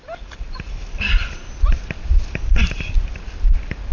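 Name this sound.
footsteps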